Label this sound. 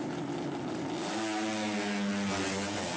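motorcycle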